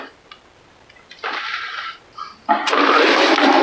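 Bagged comic books being handled and swapped: faint clicks at first, then soft plastic-sleeve rustling that grows louder in the last second or so, with a sharp click near the end.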